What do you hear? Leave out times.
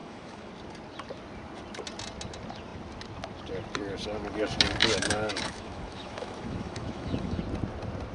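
Steady open-air background hiss on a small fishing boat on a lake.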